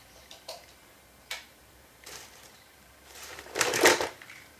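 Objects being handled: a few light clicks and knocks, then a louder rustling clatter about four seconds in.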